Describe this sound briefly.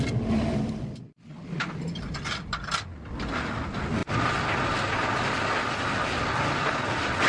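Homemade galvalume slitting machine running on its electric motor: a steady mechanical hiss with a held mid-pitched whine while a galvalume sheet is fed through its cutting discs.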